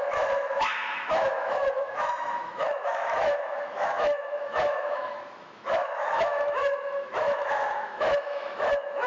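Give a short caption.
A dog barking loudly over and over, drawn-out barks coming in quick runs separated by short pauses.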